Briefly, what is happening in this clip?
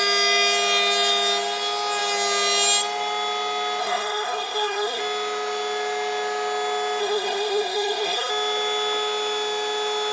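Makita cordless electric planer, mounted upside down as a benchtop jointer, running with a steady high whine.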